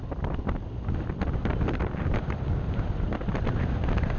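Wind buffeting the microphone of a moving motorcycle: a loud, constant low rumble broken by frequent, irregular sharp pops.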